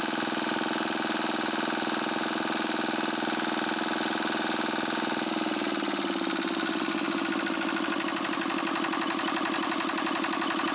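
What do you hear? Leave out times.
Single-cylinder diesel engine of a two-wheel walk-behind tractor running at idle.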